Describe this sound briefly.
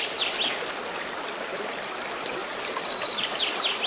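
A shallow river rushing steadily over a stony bed. Birds call over it.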